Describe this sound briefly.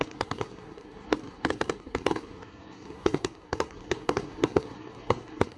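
Aerial fireworks shells bursting in rapid succession: a dense run of sharp bangs and cracks.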